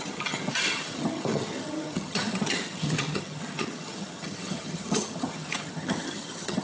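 Irregular small clicks and light knocks as a gas discharge tube is fitted by hand into the clips of its plastic holder, with the sharpest click about half a second in.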